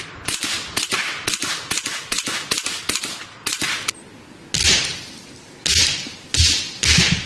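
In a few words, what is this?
rifle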